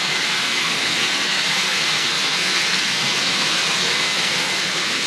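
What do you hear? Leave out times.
HO-scale model train, an electric locomotive hauling passenger coaches, running along the track: a steady rolling hiss of small metal wheels on the rails, with a faint high steady tone over it.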